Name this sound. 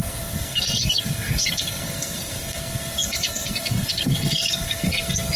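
songbird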